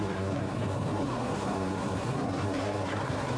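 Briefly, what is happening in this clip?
Small gasoline engine of an old cement mixer running steadily, turning the drum as refractory is mixed with water.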